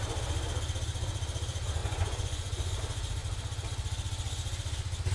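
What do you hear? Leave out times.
Cub Cadet 149 garden tractor's single-cylinder Kohler engine running steadily under load while plowing snow.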